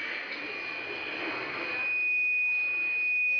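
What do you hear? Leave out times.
Voices in a crowded room heard through a steady, loud rushing noise. Thin, high, held tones come and go several times.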